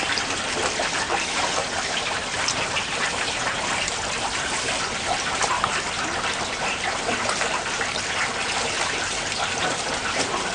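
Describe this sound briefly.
Battered chicken deep-frying in a vat of oil: a steady, crackling sizzle.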